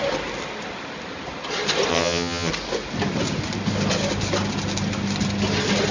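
Multihead weigher running with foil-wrapped chocolate pralines: a dense rattle of clicks from about one and a half seconds in as the sweets tumble through the hoppers, then a steady low machine hum from about two and a half seconds in.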